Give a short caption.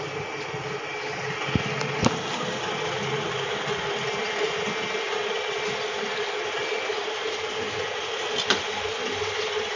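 A steady mechanical hum, like a small electric motor, holding one constant mid-pitched tone throughout.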